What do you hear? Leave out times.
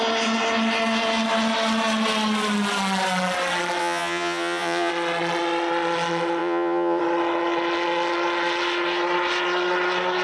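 Twin-pulsejet radio-controlled F/A-18 Hornet model jet in flight, its engines making a steady pitched drone.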